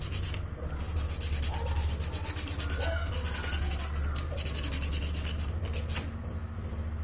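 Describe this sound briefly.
Sandpaper rubbing back and forth on the rusty metal housing of an old bike's disc horn, scouring off rust, with a few short pauses between runs of strokes. A steady low hum sits underneath.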